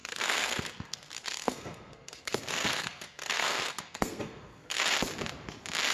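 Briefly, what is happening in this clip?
Aerial fireworks going off in quick succession.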